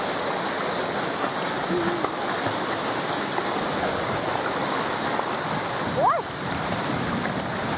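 Steady rush of falling and splashing water at a water park. About five and a half seconds in there is one short high call that rises and falls.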